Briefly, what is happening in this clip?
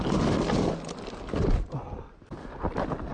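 Mountain bike clattering and knocking over a rocky mountain path on a descent.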